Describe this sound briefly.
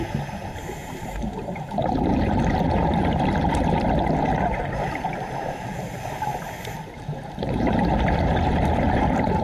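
A scuba diver breathing through a regulator underwater.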